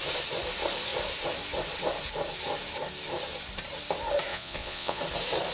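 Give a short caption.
Tomatoes and garlic paste frying in oil in a wok-style pan while a metal spatula stirs and scrapes through them.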